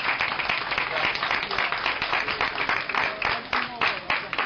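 Small audience clapping by hand, a dense run of claps that starts abruptly and thins out near the end.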